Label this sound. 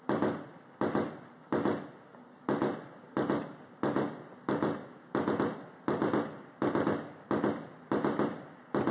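gunfire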